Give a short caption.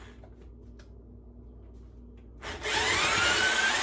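Electric drill spinning a cylinder hone with straight stones in a Mercury 150 outboard cylinder bore, run in three long bursts with short trigger blips between. The whine wavers in pitch during the first burst and holds steadier in the later ones. The stones grind without the 'whoa, whoa, whoa' wobble, a sign that the bore is now a lot more straight and round.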